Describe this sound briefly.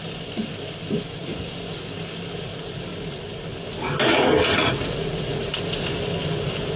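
Sliced onions and bay leaves sizzling in oil in a nonstick frying pan.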